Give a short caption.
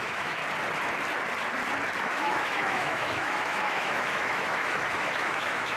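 Crowd applauding steadily, a dense continuous clapping with voices mixed in.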